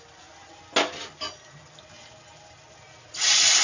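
Two short metal clinks against the pan, then about three seconds in a sudden loud hiss and sizzle as sugar syrup is poured onto wheat flour roasting in hot ghee.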